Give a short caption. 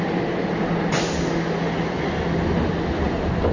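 Keihan 5000 series commuter train standing at a platform with its door open.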